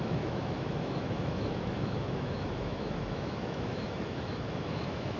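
Steady rush of ocean surf and wind, with a faint high chirp repeating about twice a second. There is a brief low thump right at the start.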